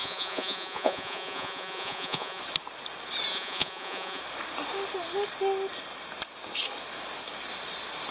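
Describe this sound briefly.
Small birds chirping in short, high notes scattered throughout, over a steady background hiss of forest ambience.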